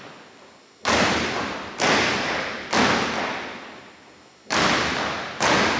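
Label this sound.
drill team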